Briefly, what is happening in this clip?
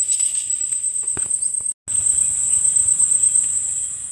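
Insects chirping in a steady, high, finely pulsing trill.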